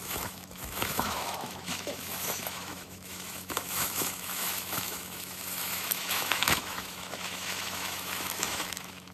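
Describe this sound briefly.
Bubble wrap crinkling and crackling as it is handled and unwrapped by hand, in fits and starts with sharper crackles here and there.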